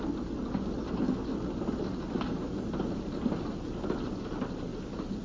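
Empty steel gondola freight cars rolling along the track, a steady low rumble with occasional faint clicks from the wheels.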